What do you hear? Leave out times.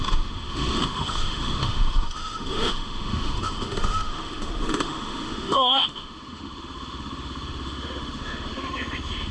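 KTM 525 EXC single-cylinder four-stroke enduro motorcycle ridden slowly along a dirt trail, its engine running steadily under frequent clattering knocks from the bike over the rough ground.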